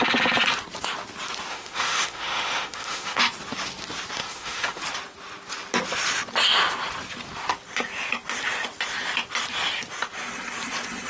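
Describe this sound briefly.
Wood chisel held in a honing guide, worked back and forth on a 3000-grit Japanese water stone to hone a secondary bevel: a gritty scraping in three long bouts.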